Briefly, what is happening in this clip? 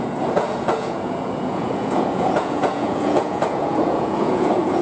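Train running past along the platform track, its wheels clacking over rail joints with a few short, high wheel squeals.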